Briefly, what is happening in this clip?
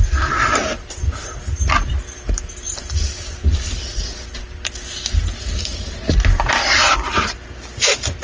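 Handling noises of a tape-wrapped pistol mold: painter's tape being pressed and rubbed down and small pieces moved about.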